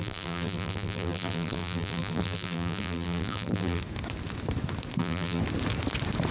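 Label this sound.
campfire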